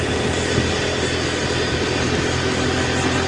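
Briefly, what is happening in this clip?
A motor vehicle's engine running steadily, with road or wind noise.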